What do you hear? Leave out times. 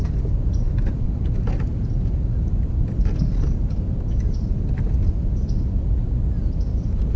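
Backyard ambience: a steady low rumble with many short, high bird chirps and calls scattered through it.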